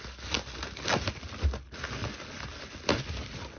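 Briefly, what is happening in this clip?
Plastic packaging and bubble wrap crinkling and rustling as a parcel is unwrapped, with irregular sharp crackles.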